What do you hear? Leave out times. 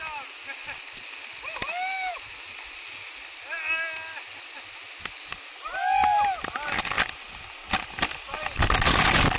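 Waterfall water pouring down onto and around the camera, a loud steady rush.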